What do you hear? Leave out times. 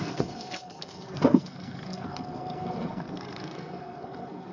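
Small fishing boat's engine idling steadily, with a few sharp knocks and rattles from the catch being handled aboard.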